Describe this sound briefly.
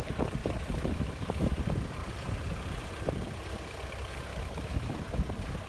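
Perkins diesel engine of a skid steer idling steadily.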